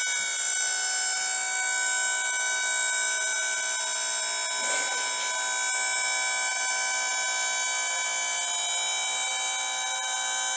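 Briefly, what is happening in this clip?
Wood-Mizer LT40 sawmill's electric hydraulic pump running under load as it moves the log loading arms: a steady, high, multi-tone whine that starts abruptly and holds an even pitch and level.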